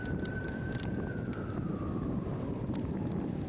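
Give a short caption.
A siren wailing slowly.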